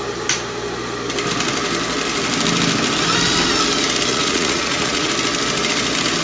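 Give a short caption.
Industrial straight-stitch sewing machine stitching a seam through two layers of cotton fabric.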